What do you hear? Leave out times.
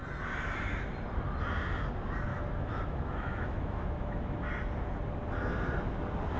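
Crows cawing repeatedly, with irregular harsh calls over a steady low outdoor rumble.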